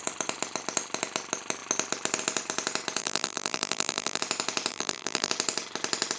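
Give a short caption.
Miniature ET5 (M12) model engine running steadily with a rapid, regular beat of sharp firing pops while driving a small propeller.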